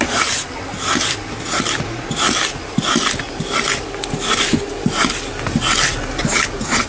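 Packed kinetic sand being sliced and scooped with metal cutting tools: a series of crisp crunching cuts, about two a second, as pieces break away and crumble.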